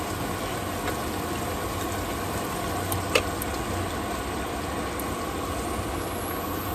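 Food cooking in a pot on a portable stove, a steady low sizzle and bubble. About midway there is a single sharp click as the seasoning shaker's lid is snapped open.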